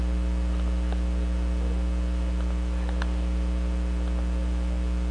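Steady electrical mains hum picked up in the recording, with a couple of faint clicks.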